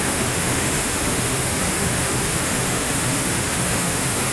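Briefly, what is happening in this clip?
Small waterfall pouring over a boulder into a churning pool: a steady, even rush of water.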